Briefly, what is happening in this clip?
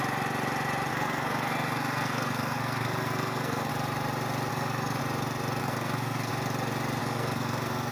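Scooter engine running at held revs.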